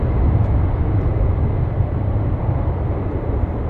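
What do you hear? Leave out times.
A Boeing 767-200's twin Pratt & Whitney JT9D turbofans spool up to takeoff thrust.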